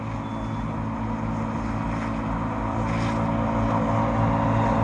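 BigHorn 550 EFI side-by-side UTV engine running steadily at about 40 mph as it approaches, getting steadily louder.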